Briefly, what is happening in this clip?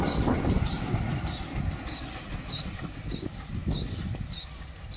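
1916 Hudswell Clarke saddle-tank steam locomotive running past and away along the track, its rumble fading steadily.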